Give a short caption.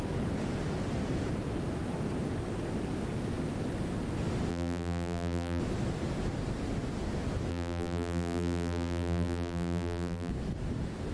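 Steady rush of river water pouring over low falls and rapids, mixed with wind rumbling on the microphone.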